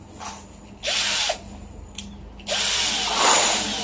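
Cordless drill-driver driving a screw into the cabinet's laminated wood panel: a short half-second run about a second in, then a longer run of about a second and a half near the end, the motor pitch rising and falling as it works.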